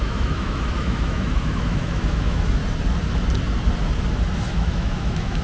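Air handler blower running steadily, air rushing and whistling through the media filter cabinet. The undersized 20x20 media filter is restricting the airflow, pushing external static pressure over an inch.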